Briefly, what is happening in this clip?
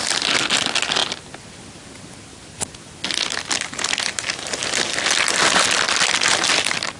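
Thin plastic bag around a new laptop crinkling in irregular bursts as it is handled and pulled open, with two short quiet spells in between.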